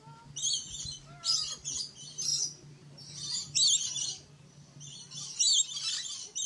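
Lorikeets giving shrill, rasping screeches in quick repeated bursts, about one every half second. A low steady hum underneath stops about two-thirds of the way through.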